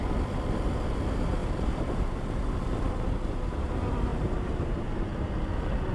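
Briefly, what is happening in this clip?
Motorcycle engine running at road speed under steady wind rush on the rider's camera microphone. The engine note drifts gently up and down with the throttle.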